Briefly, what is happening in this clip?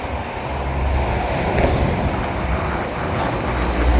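Crane truck's engine running steadily with a low rumble.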